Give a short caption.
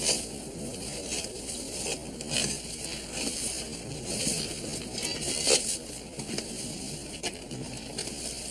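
Digging in sandy, gravelly ground: tools scraping and striking the earth in irregular strokes, over a steady hiss.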